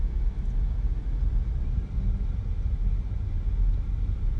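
Steady low rumble of a car's engine and road noise heard from inside the cabin as it creeps along in slow traffic.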